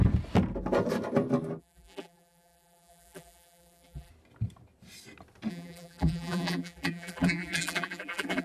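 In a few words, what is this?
soldering station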